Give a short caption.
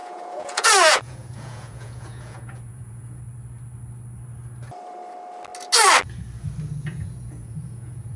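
Cordless drill motor run in short bursts while driving air-suspension valve fittings.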